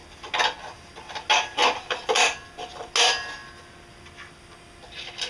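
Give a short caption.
Steel parts of a homemade differential, a shaft carrying sprockets, clinking and clanking against a steel frame as they are handled and fitted by hand. The knocks come in irregular clusters with short pauses between them.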